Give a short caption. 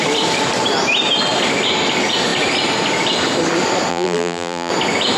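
Outdoor ambience: a bird calling in runs of short high chirps, over a steady background hiss.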